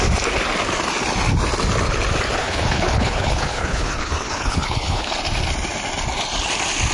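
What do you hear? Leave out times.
Steady rush of water gushing from a solar pump's discharge pipe, mixed with wind buffeting the microphone. Irregular low thumps from the phone being handled while walking.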